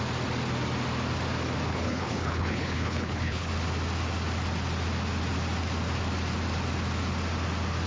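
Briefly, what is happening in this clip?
International 686 tractor's engine running steadily, a low drone with mechanical clatter.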